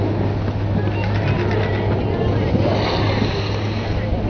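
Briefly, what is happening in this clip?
Busy chairlift loading area: a high-speed detachable chairlift running.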